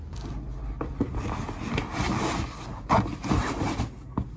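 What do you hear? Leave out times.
Items being packed into a canvas tote bag: fabric rustling and scraping, with irregular knocks and clacks.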